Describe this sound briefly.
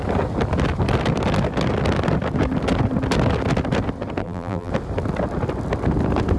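Cabin noise of a 2014 Porsche 981 Cayman S at track speed, about 90 to 115 mph: its flat-six engine under load mixed with heavy wind and road noise, the microphone buffeted by wind throughout.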